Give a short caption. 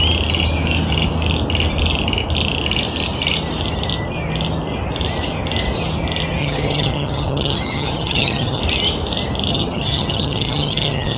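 A chorus of frogs by a pond, calling in a rapid, steady pulsing trill, with birds chirping over it now and then.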